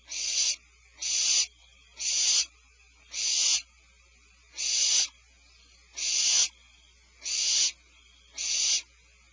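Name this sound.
barn owl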